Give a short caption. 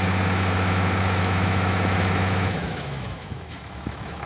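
International 966 tractor's six-cylinder diesel engine running steadily as it pulls a New Holland 650 round baler past, along with the baler's working machinery. It grows louder as it nears.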